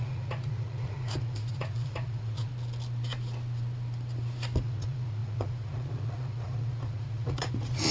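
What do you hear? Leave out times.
Hobby knife blade scoring and scraping through cardstock on a cutting mat, in short faint scratchy strokes with occasional small clicks, over a steady low hum.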